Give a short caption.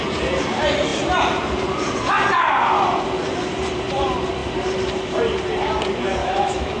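Town-centre street ambience: a murmur of passers-by's voices over a steady hum.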